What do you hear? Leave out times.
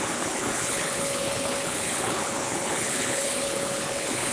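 DeVilbiss DV1 clear-coat spray gun hissing as it sprays clear coat, the hiss swelling and fading with each pass. Under it the inflatable booth's blower fan gives a steady whine.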